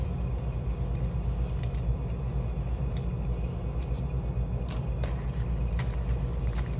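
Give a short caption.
Light clicks and rustles from a small seasoning packet being handled and flakes sprinkled onto shredded cheese on a paper plate, over a steady low hum.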